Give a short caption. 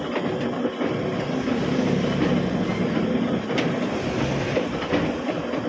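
Metal-working shaper running, its tool bar stroking back and forth inside the bore of a workpiece held on an indexing head to cut internal gear teeth. It makes a steady mechanical clatter with many small clicks.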